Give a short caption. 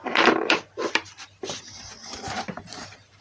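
Hands working a fashion doll free of its box packaging.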